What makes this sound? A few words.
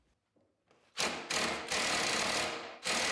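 impact driver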